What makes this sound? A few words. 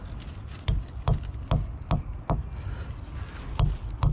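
wood chopping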